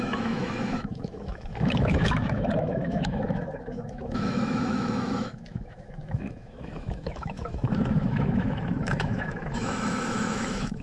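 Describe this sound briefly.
Underwater noise picked up by a submerged camera as a diver swims near the seabed: bubbling and rushing water.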